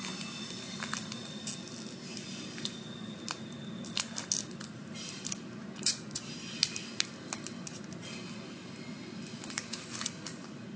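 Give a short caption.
Foil trading-card pack wrappers crinkling and crackling as they are handled, with many sharp irregular crinkles.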